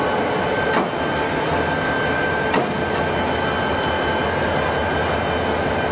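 Shop transfer table moving a chocked diesel locomotive: steady machinery running with a high whine, and two short knocks, about a second and about three seconds in.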